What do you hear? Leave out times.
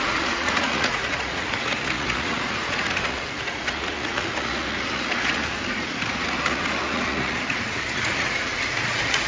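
HO scale model freight train rolling past on plastic-roadbed track: a steady running noise of its wheels and cars on the rails.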